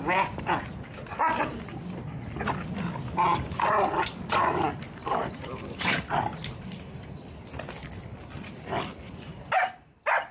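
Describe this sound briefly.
A puppy and adult dogs barking and yipping as they tussle, the big dogs correcting the puppy: short calls in scattered bursts.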